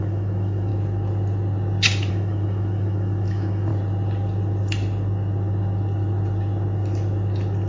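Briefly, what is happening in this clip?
Steady low electrical hum, with a few short clicks and soft squishy sounds of food being eaten by hand from plates.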